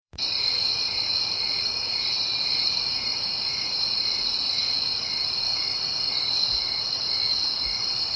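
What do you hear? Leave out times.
Steady night chorus of crickets, a continuous high trill with a faint regular pulse.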